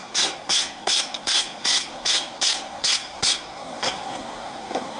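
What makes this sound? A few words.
hammer on anvil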